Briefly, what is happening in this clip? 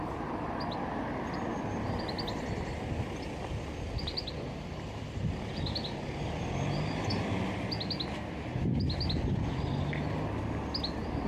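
Roadside outdoor ambience.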